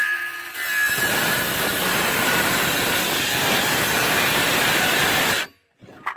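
Cordless power saw cutting through a wooden board. The motor runs with a steady whine at first, then the dense rasp of the cut goes on for about four seconds and stops abruptly near the end, followed by a brief knock.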